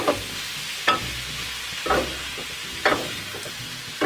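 Ground lamb and beef sizzling as it browns in a frying pan, with the utensils scraping and knocking against the pan about once a second as the meat is stirred and broken up.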